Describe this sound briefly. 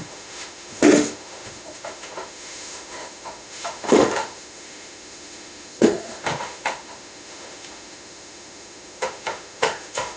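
Knocks and clatters of a Numatic Henry vacuum cleaner's metal wand tubes and plastic body being handled and bumped, with the motor off.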